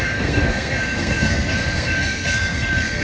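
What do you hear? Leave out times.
Railroad tank cars of a long freight train rolling past: steady rumble and wheel clatter on the rails.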